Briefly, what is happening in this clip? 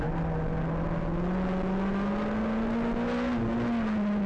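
Race car engine heard from inside the cabin, very loud.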